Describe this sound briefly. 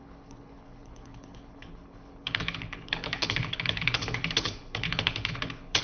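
Typing on a computer keyboard. A few faint clicks come first.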